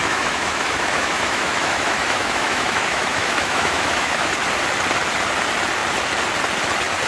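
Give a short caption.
Torrential rain falling steadily on the fabric of a Nightcat pop-up tent, heard from inside as an even hiss with a few louder single drops.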